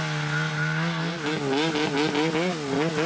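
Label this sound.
snowmobile engine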